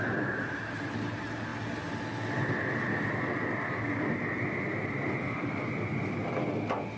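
ZiL-130 truck driving, its running sound carrying a steady whine that rises slowly in pitch. Near the end there is a brief sound that falls quickly in pitch.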